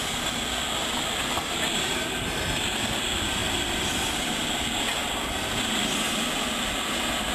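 LNER B12 class 4-6-0 steam locomotive No. 8572 moving past at close range, with a loud, steady hiss and rumble of steam and running gear.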